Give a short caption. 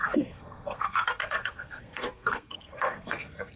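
Irregular metal clicks and small knocks as the nut is tightened back onto the push mower's front wheel axle bolt, with some clicks coming in quick little runs.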